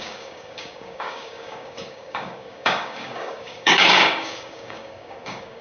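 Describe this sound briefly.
Scissors cutting into a fabric back brace, with the handling of the brace on a table.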